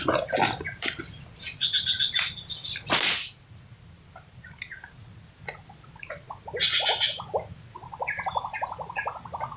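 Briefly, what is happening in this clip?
Birds chirping over a steady high insect drone, with rustles and sharp clicks as a lure is cast and reeled in on a baitcasting rod.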